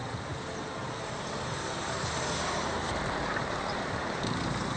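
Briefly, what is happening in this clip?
Street traffic.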